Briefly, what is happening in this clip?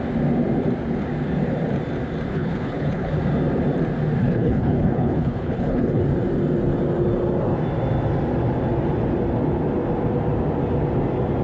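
Steady jet noise heard from inside a fighter's cockpit in flight: engine and airflow rush over the canopy, continuous and unbroken.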